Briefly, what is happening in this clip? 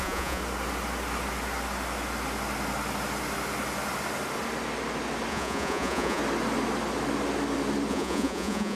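Landing Craft Air Cushion (LCAC) hovercraft running: a steady mechanical roar from its engines and propellers, mixed with wind and spray noise.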